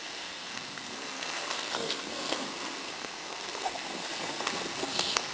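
Wind blowing on the microphone with footsteps and rustling in long grass. A cluster of rustles and light knocks comes about five and a half seconds in.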